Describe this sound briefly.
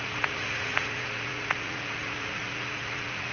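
Steady electrical hum and hiss on the astronauts' open radio voice link, with about ten faint, irregular clicks and no voices.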